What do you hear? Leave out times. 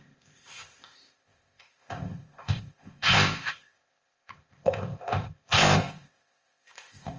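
Cordless pin nailer firing pins into a pine shelving upright again and again.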